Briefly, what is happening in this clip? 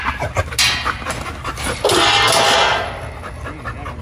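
American bully dogs panting.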